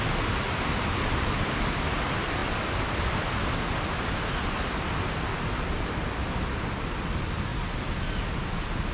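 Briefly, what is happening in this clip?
Steady rush of flowing stream or waterfall water.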